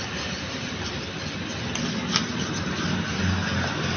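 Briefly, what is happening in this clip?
Steel spoon stirring custard powder into milk in a small ceramic bowl: faint scraping and swishing with an occasional light clink, to dissolve the lumps. Under it runs a steady low machine hum.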